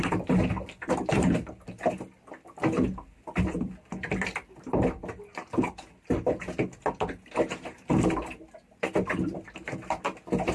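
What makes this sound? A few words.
boat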